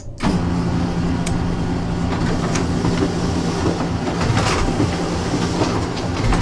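Printer running as it prints a page: a steady mechanical whirr with a low hum and a few light clicks, starting about half a second in.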